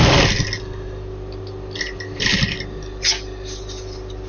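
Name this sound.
sewing machine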